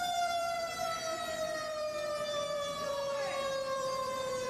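A siren sounding one long tone that slowly falls in pitch.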